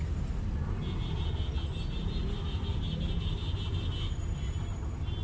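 Road traffic: a vehicle's engine running with a steady low rumble. A high, rapidly pulsing tone runs from about a second in for some three seconds and comes back briefly near the end.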